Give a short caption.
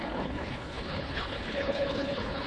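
Steady wind rush on the microphone over the running engine and road noise of a motorbike riding along at speed.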